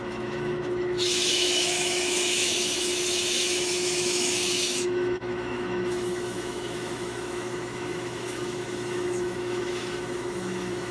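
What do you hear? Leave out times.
Wood lathe running with a steady hum while a turning tool cuts the spinning oak bowl, the cutting hiss coming in two long passes.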